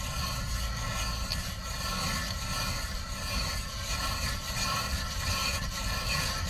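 Ice auger boring through pond ice: a steady grinding scrape as the spiral blade cuts and throws up ice chips.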